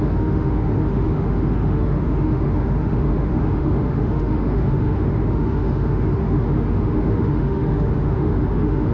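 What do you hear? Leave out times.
Steady cabin noise of an Airbus A220 at altitude, heard from a window seat beside the wing: a constant low rumble of its Pratt & Whitney PW1500G geared turbofan and the rushing air, with faint steady hums above it.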